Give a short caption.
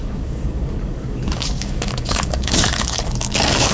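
Wrapper of a Topps Finest football card pack crinkling and tearing as it is opened by hand.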